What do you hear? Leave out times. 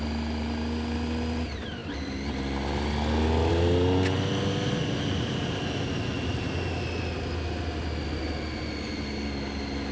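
Triumph Street Triple 675's three-cylinder engine heard from the saddle while riding. It runs steadily.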